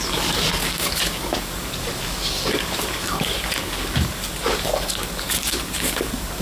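Close-miked mouth sounds of a man chewing KFC fried chicken: scattered wet clicks and crackles, with light handling of the chicken pieces on their paper wrapping. A short vocal sound near the end.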